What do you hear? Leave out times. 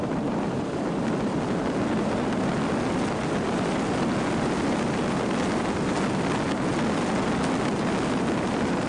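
A vehicle driving along a gravel road.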